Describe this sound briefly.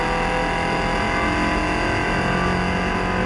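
Porsche 944 Spec race car's four-cylinder engine at race pace.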